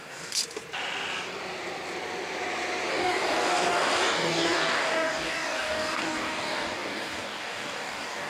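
A road vehicle passing by: a rush of engine and tyre noise that swells to a peak about four seconds in and then fades, its faint hum dropping slightly in pitch as it goes.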